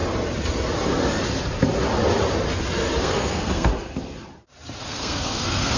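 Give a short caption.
Carpet extraction wand drawn across carpet: a steady rushing hiss of spray and vacuum suction pulling water back up the hose.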